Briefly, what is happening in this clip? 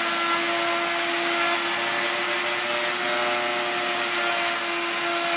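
Router motor on a home-built CNC router running at high speed as its bit carves a pine board, with a shop vac drawing dust through a hose at the cutter; a steady high whine over a rushing hiss, its pitch wavering slightly as the cut goes on.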